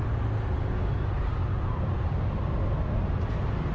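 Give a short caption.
Steady road noise of riding along a city street among motorbikes, with a constant low rumble of engines, tyres and moving air.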